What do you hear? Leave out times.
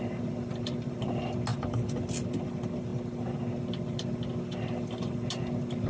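Scattered light clicks and taps as a spatula pries small stick-on bumper feet off glass cutting boards and they are set down on the table.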